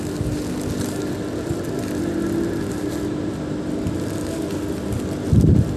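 A steady low mechanical hum, like an engine or motor running, holding several even tones throughout. A short, loud, low thump comes just before the end.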